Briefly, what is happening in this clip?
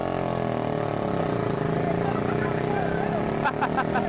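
Small motorcycle engines running and revving while the loaded bikes are pushed up a steep hill, the pitch rising and falling, with people shouting over them.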